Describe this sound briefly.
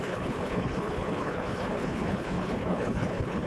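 Wind buffeting the microphone over the wash of the open sea, a steady rushing noise.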